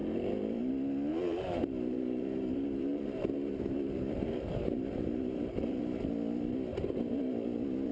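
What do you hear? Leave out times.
Dirt bike engine running under load, its pitch rising and falling again and again as the throttle is worked.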